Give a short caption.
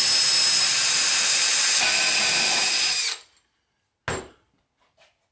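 Cordless drill boring into plywood.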